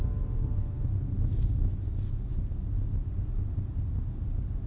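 A steady low rumbling hum. Faint held tones fade out in about the first second.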